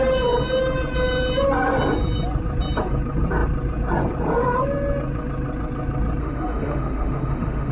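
Forklift diesel engines running as a rough-terrain forklift moves up a steel ramp into a shipping container. A loud held tone changes pitch a few times near the start, and a few metal clanks follow between about one and five seconds in.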